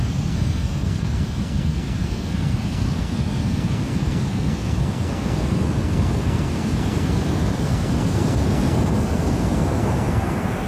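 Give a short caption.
Heavy surf breaking on a sandy beach.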